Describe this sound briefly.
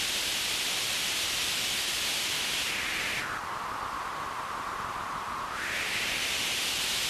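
White noise through a modified Dunlop GCB-95 Cry Baby wah pedal's LC filter: a bright hiss whose resonant peak is swept by rocking the footpedal.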